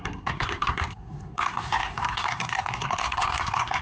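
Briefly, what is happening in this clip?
Typing on a mechanical keyboard fitted with MSA-profile keycaps: a continuous clatter of keystrokes.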